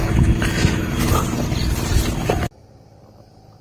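Irregular rustling with scattered light knocks as a freshly shot green pigeon is handled. The sound cuts off suddenly a little over halfway through, leaving near silence.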